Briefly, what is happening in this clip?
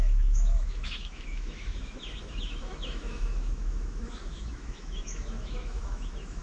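Several songbirds calling, with short high chirps scattered throughout.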